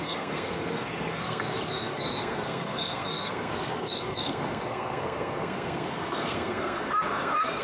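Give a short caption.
Wild birds calling.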